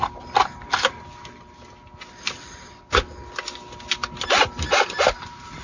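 Wood scraping and rubbing in short bursts as pieces of wood are handled, with a sharp knock about three seconds in and a quick run of scraping strokes near the end.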